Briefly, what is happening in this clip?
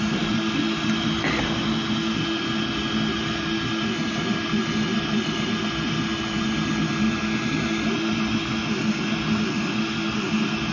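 Delta 3D printer running a print: a steady hum and whir of its fans and stepper motors.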